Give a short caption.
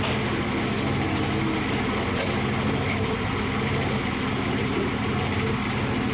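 An engine idling steadily with a low, even hum, with a few faint clicks.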